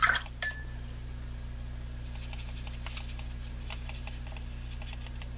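Watercolour brush swished in a cup of rinse water and tapped against it, a short wet clatter with a brief ring about half a second in. Faint scratchy brush sounds follow.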